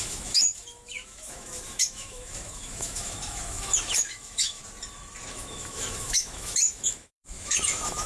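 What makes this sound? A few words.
lovebird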